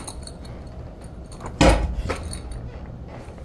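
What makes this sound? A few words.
toy ball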